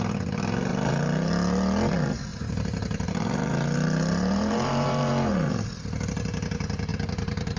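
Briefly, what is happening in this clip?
Side-by-side UTV engine revving hard under load as it claws up a steep rock hill, its pitch rising and falling in about five long surges with brief drops off the throttle between them.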